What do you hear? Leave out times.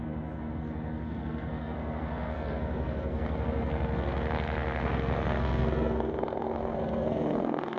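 Helicopter carrying an underslung load on a long line.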